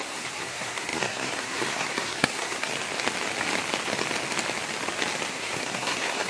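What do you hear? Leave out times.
Steady rain falling, a dense patter of many drops at an even level.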